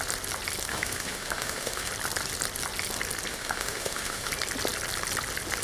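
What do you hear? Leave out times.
Mixed vegetables frying in hot oil in a pan: a steady sizzle with dense fine crackling throughout.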